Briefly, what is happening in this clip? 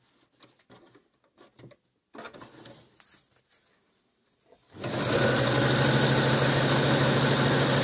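Toyota domestic electric sewing machine stitching ripstop nylon fabric: a few faint handling sounds.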